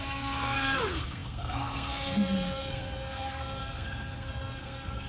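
Force1 Velocity H102 RC speedboat's motor whining steadily at speed. About half a second in it runs close by: it grows loud with a rush of hiss, and its pitch drops as it passes.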